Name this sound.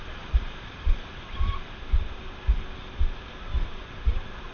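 footsteps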